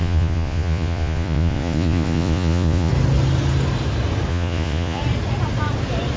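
Antique sewing machine stitching: a steady, fast, low clatter with no break.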